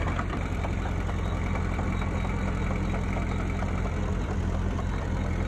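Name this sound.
bulldozer engine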